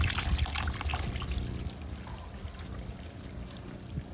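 Liquid poured from a plastic jerrycan into a plastic jug, louder for the first two seconds and then quieter.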